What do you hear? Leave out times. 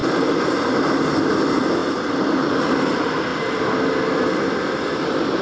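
Daegu Metro Line 2 subway train running steadily through a tunnel, heard on board: an even rumble of wheels on rail and running gear, with a faint hum that comes and goes.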